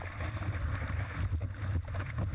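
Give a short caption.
Whitewater rushing and splashing over a surfboard-mounted GoPro, with wind buffeting the camera's microphone, as the board rides through broken surf.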